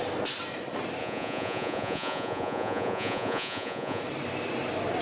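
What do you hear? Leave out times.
Toffee candy production machinery running.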